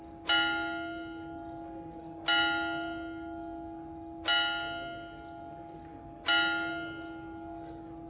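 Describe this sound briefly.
Clock-tower bell striking noon.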